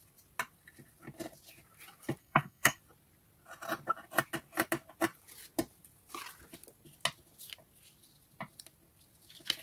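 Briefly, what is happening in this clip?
Scissors cutting fabric in quiet short runs of snips, with pauses and single snips between them.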